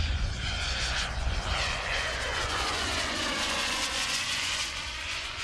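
Turbine engines of a large RC model Dassault Falcon 20 jet flying past, a steady jet roar with a deep rumble. Its whine drops in pitch as the model passes, and the sound eases off slightly toward the end as it moves away.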